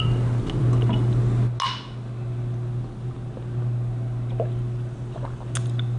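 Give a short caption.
A glass beer bottle being handled, with a lime pushed into its neck.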